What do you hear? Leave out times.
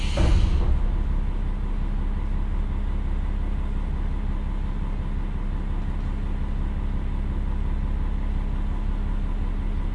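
KiHa 47 diesel railcar with a Komatsu engine braking to a stop, heard inside the passenger car.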